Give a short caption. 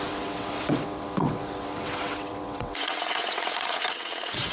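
Hand file rasping along the edge of a wooden cutting board in runs of back-and-forth strokes, broken up by abrupt cuts, with a faint steady hum between the runs.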